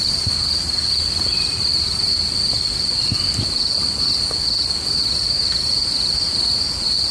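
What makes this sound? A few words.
insects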